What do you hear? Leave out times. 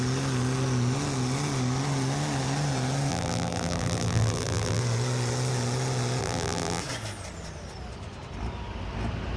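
Oliver 1650 pulling tractor's engine running hard under load as it drags the sled.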